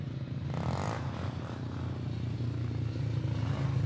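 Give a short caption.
Quad bike (ATV) engines running and revving, their pitch rising and falling continuously as the quads ride the sand.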